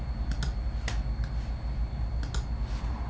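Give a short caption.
Scattered clicks of a computer mouse, some in quick pairs, over a low steady hum.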